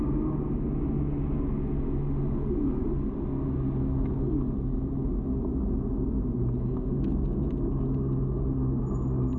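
A motor vehicle's engine running steadily with a low hum, with a few faint clicks near the end.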